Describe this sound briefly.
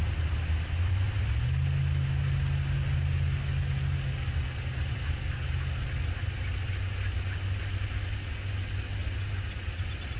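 A motor vehicle's engine idling with a steady low hum.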